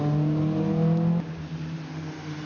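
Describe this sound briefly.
Suzuki Swift GTi MK1 rally car's 1.3-litre twin-cam four-cylinder engine revving hard under acceleration, its pitch climbing and dropping again and again as it shifts and lifts between corners.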